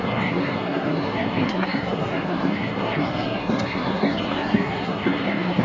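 Footsteps on a pedestrian bridge deck, a thud about every half second, heard more clearly in the second half over a steady outdoor rumble, with small birds chirping.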